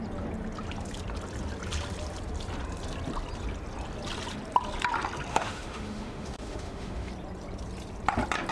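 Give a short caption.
Knife chopping and working wet minced meat with onion and herbs on a wooden board: irregular knocks of the blade on the board with soft wet squelching of the mince.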